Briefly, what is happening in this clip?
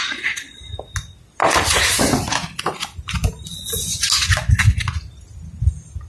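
Pages of a large hardcover photobook being turned by hand: paper rustling and swishing.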